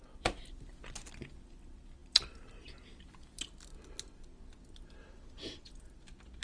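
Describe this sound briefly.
Close-up eating of Dungeness crab: shell pieces cracked and picked apart by hand, and the meat bitten and chewed, giving scattered sharp clicks and cracks with wet chewing between them.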